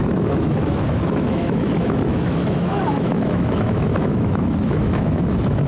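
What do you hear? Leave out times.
Distant fireworks barrage: a steady low rumble of many bursts blurring together.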